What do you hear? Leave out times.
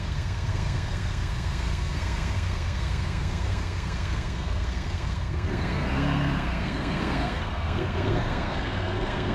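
Adventure motorcycle engine running at low speed along a rough dirt trail, heard from the bike, its pitch rising and falling as the throttle is worked, over a steady rushing noise.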